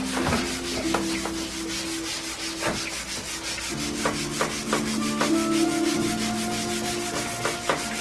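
Marker drawings being wiped off a whiteboard: a rapid, even run of short rubbing strokes across the board's smooth surface.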